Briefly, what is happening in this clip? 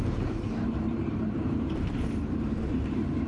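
Funicular railway car running along its track, heard from inside the cabin: a steady rumble with a constant hum and a few light clicks and rattles.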